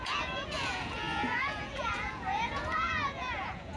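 Several children's voices shouting and calling out at once, high-pitched and overlapping, with one sharp clap or knock about a quarter second in.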